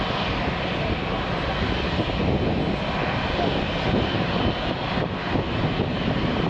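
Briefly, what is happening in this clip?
Boeing 777's twin jet engines running at low taxi power as the airliner taxis: a steady jet rush with a low hum.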